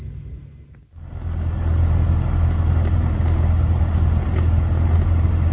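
Portable propane radiant heater burning: a steady low rumble with a hiss over it, starting abruptly about a second in.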